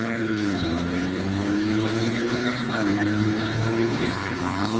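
Classic car engine revving up and down, its pitch rising and falling several times as the car accelerates and lifts off, over a steady low engine hum.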